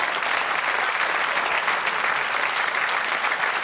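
Theatre audience applauding: many hands clapping in a dense, steady patter.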